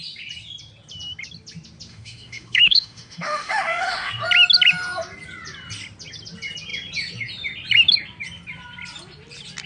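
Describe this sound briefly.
Tailorbird calling.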